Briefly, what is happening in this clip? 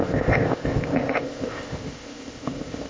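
Muffled underwater rumble of churning surf water, with sharp knocks and clicks scattered through it.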